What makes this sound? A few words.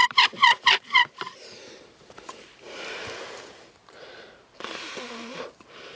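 bow drill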